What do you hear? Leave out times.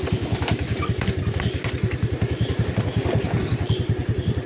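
Honda Dio scooter engine running with an even pulsing beat on a dirt trail.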